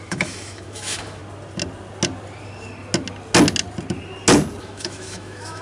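Hammer striking small nails into thin wooden trellis strips: two loud blows about a second apart in the second half, with lighter taps and clicks before them.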